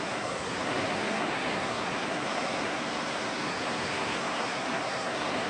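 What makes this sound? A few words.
sea water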